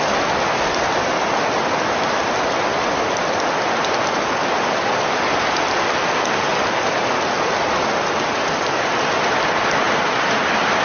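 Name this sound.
rain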